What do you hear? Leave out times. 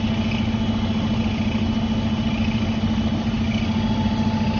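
Vehicle engines running in traffic at a bus terminal, with a steady engine hum throughout.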